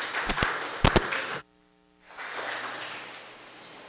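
A few sharp knocks or taps, the loudest pair just after a second in, over a faint hiss of room noise. The sound then cuts out almost completely for a moment, as at a video edit, and faint room tone returns.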